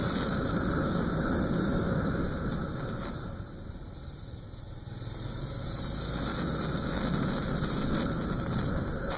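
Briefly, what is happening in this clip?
Wind rushing over a dash camera's microphone on a moving motorcycle, with road noise beneath: a hiss with no clear engine note that swells and eases several times.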